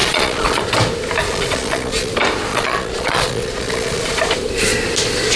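A metal hand tool set down with a clatter, then scattered light metallic clicks and knocks from working the bare Ford C6 transmission by hand on the bench while the band clearance is checked, over a steady low hum.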